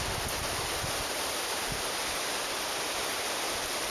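Wind buffeting the camera microphone in a few low rumbles during the first half-second, then a steady, even outdoor hiss. No bee buzz stands out.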